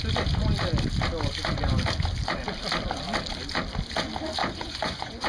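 Homemade PVC ram pump running: its waste valve clacks shut about three times a second, each slam sending a spurt of water splashing out of the valve fitting.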